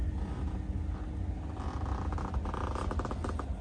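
Low steady rumble inside a parked car's cabin, with a run of quick, faint clicks and rustles in the second half from a phone being handled and moved.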